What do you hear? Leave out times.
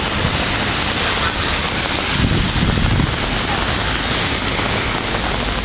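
Steady rain falling on wet pavement.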